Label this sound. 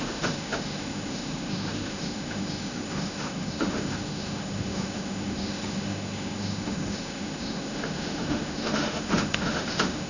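bird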